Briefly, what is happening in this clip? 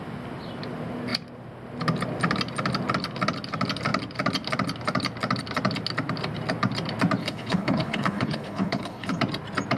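A hand-worked vehicle jack being run up to lift the vehicle.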